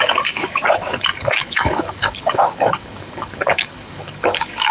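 Close-miked mouth sounds of someone chewing braised pork belly: many short wet clicks and smacks. After a brief lull, a louder cluster near the end as she sips from a glass jar.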